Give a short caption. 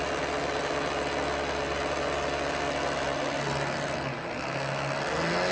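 The 3660 brushless electric motor of an RC snowblower spins its impeller with a steady whine while throwing powder snow.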